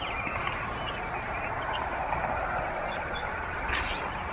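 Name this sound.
outdoor ambience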